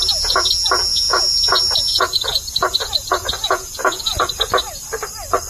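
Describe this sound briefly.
A chorus of frogs calling.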